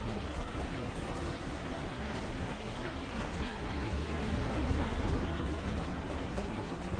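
Hot-spring water pouring steadily from a spout into a bath, a constant splashing with fine droplet ticks.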